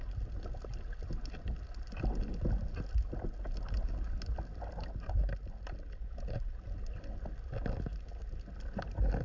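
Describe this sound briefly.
Underwater sound picked up by a camera below the surface on a coral reef.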